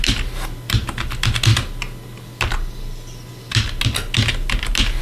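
Computer keyboard keystrokes: quick runs of key presses, with a lull of about a second in the middle broken by a single key, then another fast run.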